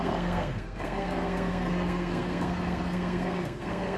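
Handheld immersion (stick) blender pureeing blanched rapini with a little cooking water in a tall beaker. The motor runs at a steady pitch, briefly cutting out and spinning back up twice.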